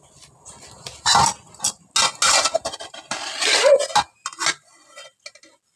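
Steel spoon scraping and knocking against a steel bowl as cauliflower florets are stirred and scooped, in a run of short bursts over about three and a half seconds. There is one brief metallic ring near the middle.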